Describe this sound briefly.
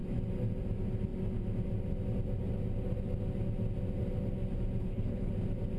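Steady drone of a John Deere 9770 combine heard from inside its cab while harvesting corn with a 12-row corn head, with several steady humming tones in the machine noise.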